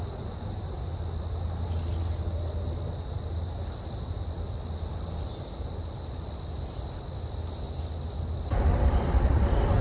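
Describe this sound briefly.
Steady high-pitched trilling of an insect chorus.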